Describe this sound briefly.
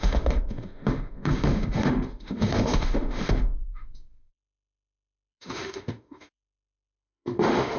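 Sealed cardboard shipping case being opened by hand.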